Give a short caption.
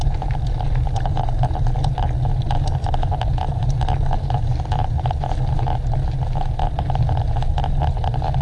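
Steady wind rushing over a moving camera's microphone, with a constant rattle of small knocks and clicks from riding over a rough course.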